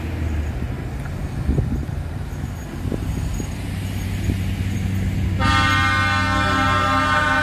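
Low rumble of passing truck engines, then about two-thirds of the way in a truck's air horn starts abruptly and holds a loud, steady multi-tone chord.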